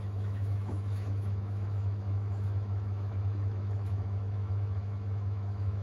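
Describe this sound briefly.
Samsung WW90J5456FW front-loading washing machine in its wash phase, the drum tumbling the wet, soapy load, with a steady low hum throughout.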